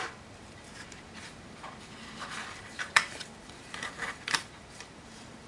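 A spiral-bound paper planner slid and turned on a desk, giving a brief swish at the start, then light paper rubbing and two sharp taps as the pages are handled and stickers are pressed down.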